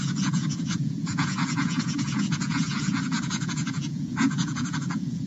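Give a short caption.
A shading tool rubbing back and forth on drawing paper, blending in shading.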